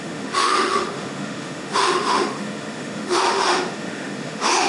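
A man's sharp, forceful breaths out through nose and mouth as he throws punches while shadowboxing at full effort. Four short bursts a little over a second apart, some doubled.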